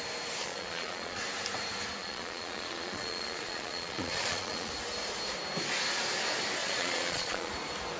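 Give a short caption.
Bosch BGS21X320 bagless canister vacuum cleaner running, a steady rush of air with a faint high whine, the hose sucking along a door frame and wall. The suction noise swells and eases a few times as the hose end moves against the surfaces.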